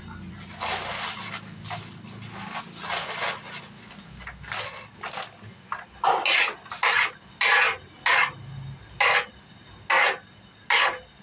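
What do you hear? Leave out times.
A spatula scraping and knocking against a wok while an egg is broken up in it. It starts as light scattered scrapes.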